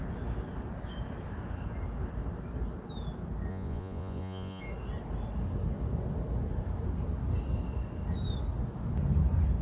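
A bird calls three times, a few seconds apart, each a short high curved note, with softer chirps in between. A steady background hiss runs underneath and swells with a low rumble near the end.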